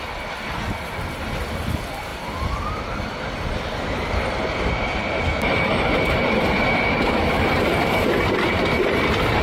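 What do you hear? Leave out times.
City street traffic noise.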